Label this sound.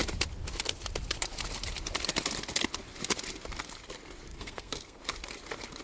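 keepnet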